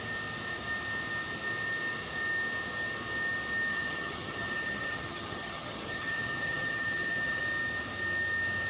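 Tormach CNC lathe facing a large aluminum disc with a carbide insert under flood coolant: a steady hiss of cutting and spray with a thin, high, steady whine that stops near the end.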